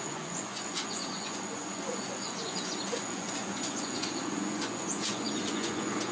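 Outdoor ambience: a steady high insect trill with scattered bird chirps and a few faint clicks over a low hiss.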